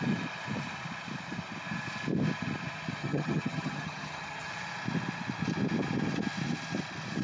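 Massey Ferguson tractor engine running steadily as it pulls a tillage implement across the field, heard under irregular gusts of wind buffeting the microphone.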